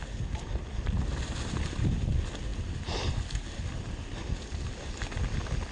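Wind noise on the microphone and the rumble of mountain bike tyres rolling over a leaf-strewn dirt trail, with frequent small knocks from bumps. There is a brief louder hiss about three seconds in.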